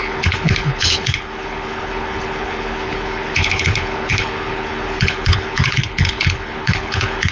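Typing on a computer keyboard in quick runs of keystrokes, with a pause of about two seconds after the first run, over a steady low hum.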